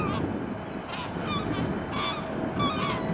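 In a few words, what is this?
gull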